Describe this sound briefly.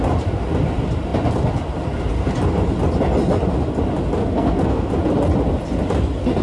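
Keisei 3400 series electric commuter train running at speed, heard from inside the car by the doors.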